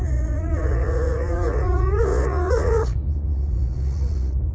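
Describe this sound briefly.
Pug and toy poodle mix dog whining and yowling in protest at being taken to the vet.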